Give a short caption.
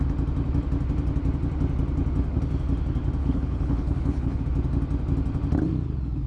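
Ducati Monster 1100 EVO's air-cooled L-twin running through a Termignoni exhaust, ridden at a steady pace.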